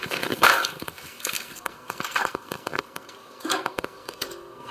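Split pecan logs being set into a steel offset smoker firebox by hand: a run of wooden knocks and clunks as the logs hit each other and the firebox, the loudest about half a second in.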